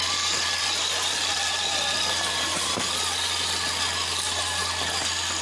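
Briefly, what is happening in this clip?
Traxxas TRX-6 6x6 RC crawler's electric motor and drivetrain whining as it crawls over loose stones, over a steady low hum.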